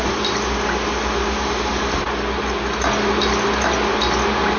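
Milk poured in a steady stream from a plastic measuring jug into a stainless steel saucepan, filling the pan.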